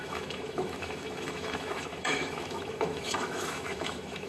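Wooden spatula stirring chunks of beef kosha through thick bubbling gravy in a metal pot, with small wet squelches and ticks as the meat is turned. One sharp knock stands out a little past one and a half seconds in.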